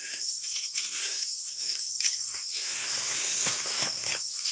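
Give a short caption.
A steady, high insect chorus runs throughout.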